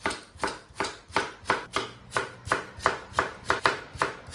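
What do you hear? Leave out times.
Long single-edged sushi knife julienning stacked cucumber sheets on a plastic cutting board.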